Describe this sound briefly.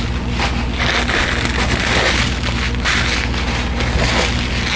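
Plastic bubble wrap crinkling and crackling as it is handled and pulled off packed items, with many small crackles throughout.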